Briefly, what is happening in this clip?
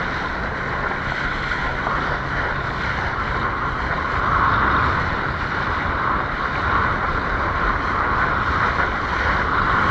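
Steady rush and spray of water along the hull of a Fanatic Ultra Cat windsurfing longboard sailing at speed.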